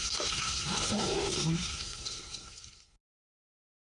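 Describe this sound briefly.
Chicken skin and garlic frying in oil in a nonstick pan, crackling and sizzling as a spatula stirs them, now that the broth has cooked off and only oil is left.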